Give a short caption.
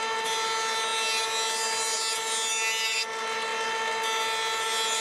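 An angle grinder with a sanding disc sands a wooden board, its motor pitch wavering with the pressure.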